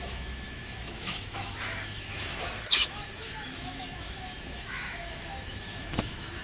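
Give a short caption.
Caged zebra finches giving scattered short, faint chirps.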